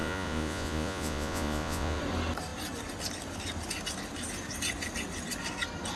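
Small spoon stirring sugar into a wet mixture in a tiny steel bowl: light, irregular scratching and clicking of the spoon against the bowl, over a low steady hum.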